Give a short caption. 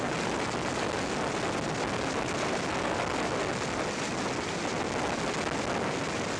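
Wind rushing over the microphone and water rushing past the hull of a small sailing trimaran under way.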